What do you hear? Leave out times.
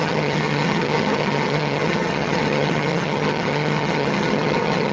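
Dixie Chopper zero-turn mower running steadily at speed with its engine humming.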